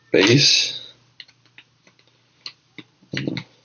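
A foil trading-card pack wrapper crinkles loudly about half a second in as it is torn open. Scattered small clicks follow as the cards are slid out and handled.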